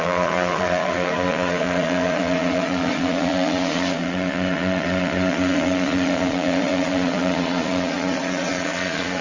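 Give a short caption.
John Deere 3350 tractor's diesel engine running steadily, driving a PTO forage chopper as green grass stalks are fed into it. The engine note is continuous and loud.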